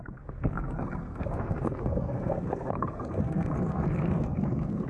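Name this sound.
water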